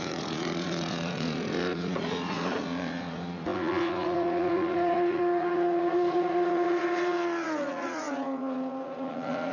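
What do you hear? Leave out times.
Engines of a field of classic racing sidecar outfits accelerating hard away from a race start, several notes climbing together.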